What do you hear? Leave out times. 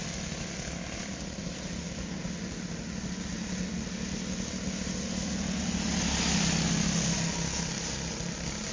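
Quarter midget race car's small engine running at speed around a paved oval, swelling louder several times.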